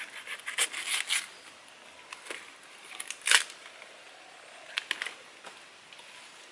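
Fresh banana leaf being torn and handled: crisp rustling and ripping in several short bursts, the sharpest a little under three and a half seconds in.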